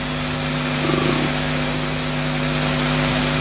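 A steady low hum with an even background hiss, and no voice.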